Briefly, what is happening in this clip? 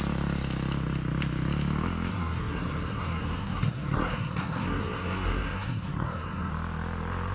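Dirt bike engines idling while the bikes are stopped.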